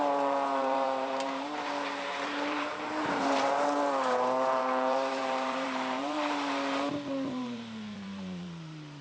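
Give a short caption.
Car engine revved up hard and held at high revs with small wavers while the car spins doughnuts with its tyres screeching.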